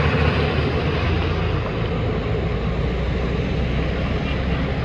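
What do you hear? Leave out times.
Steady low rumble of heavy diesel truck engines running, with passing road traffic and wind on the microphone.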